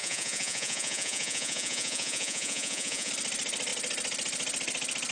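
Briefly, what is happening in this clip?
Small homemade model steam engine running steadily on about 15 psi, its exhaust making a fast, even chuffing hiss. It is newly built and still wearing in.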